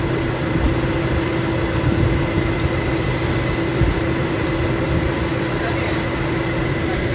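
Idling vehicle engine, a steady, unchanging hum with a faint constant whine above it.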